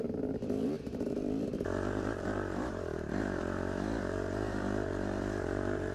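Dirt bike engine revving, its pitch rising and falling with the throttle, then settling about one and a half seconds in into a steadier running note that wavers slightly.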